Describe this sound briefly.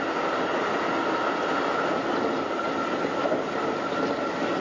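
Keikyu 2100-series electric train running at speed, heard from inside at the front of the car: a steady rumble of wheels on rail with a constant whine over it.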